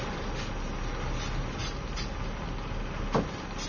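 Newspaper being handled and folded into paper bags, with short crinkles and rustles and a sharp tap about three seconds in, over a steady background rumble.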